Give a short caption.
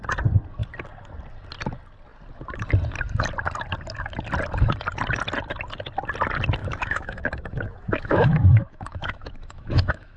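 Water gurgling and trickling in uneven surges, with scattered sharp clicks and knocks.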